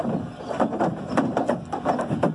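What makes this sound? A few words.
knocking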